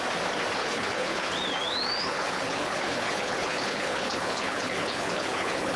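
Steady hubbub of a large indoor crowd, with a short rising squeal about one and a half seconds in.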